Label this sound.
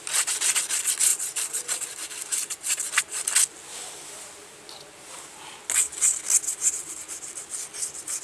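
paper scratching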